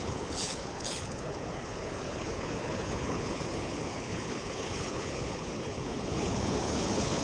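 Surf breaking and washing over a rocky shoreline: a steady rushing that swells a little near the end.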